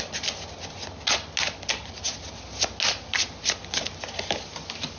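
A deck of tarot cards being shuffled by hand: a run of irregular light card clicks and slaps, several a second, the sharpest about three seconds in.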